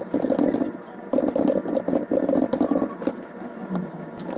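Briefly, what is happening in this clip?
Fast typing on a compact computer keyboard: rapid keystroke clicks in bursts with short pauses.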